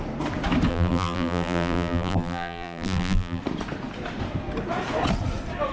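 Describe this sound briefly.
Voices of players calling out in the background, with sharp clacks scattered through.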